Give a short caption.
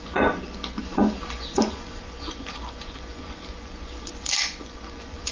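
Snow crab leg shells cracking and snapping by hand.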